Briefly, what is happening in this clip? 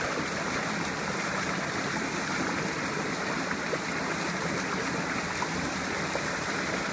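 Mountain creek rushing steadily, white water pouring and splashing over boulders.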